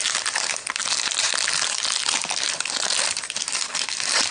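Foil wrapper of an Upper Deck basketball card pack crinkling as it is torn open by hand: a dense run of crackling that dies away at the end.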